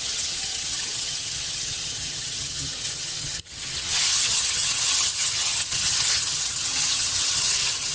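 Chopped onions sizzling in hot oil in a non-stick frying pan. From about three and a half seconds in, a silicone spatula stirs them and the sizzle gets louder.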